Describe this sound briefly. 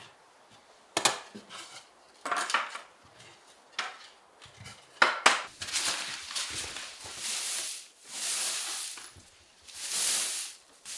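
Hand-tool work on a hard surface. A few knocks.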